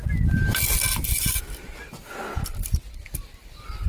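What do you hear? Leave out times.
Trowel and hand knocking on a natural stone as it is bedded in mortar and levelled, with mortar scraped by the trowel.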